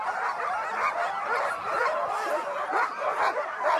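A chorus of many Alaskan husky sled dogs barking and yelping at once, the excited din of teams fired up and waiting to run at a race start. The sound cuts out for an instant just before the end.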